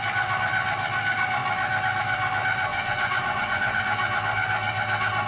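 Electric trailer tongue jack motor running steadily with an even whine as it drives the jack down.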